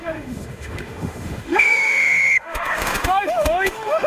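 Referee's whistle: one steady, loud blast lasting just under a second, starting a little under two seconds in, blown for the try scored from the driving maul.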